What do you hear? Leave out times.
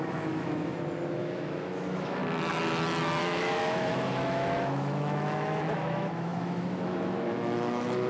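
Race car engines accelerating through the gears, several at once: pitch climbs, drops at each upshift and climbs again.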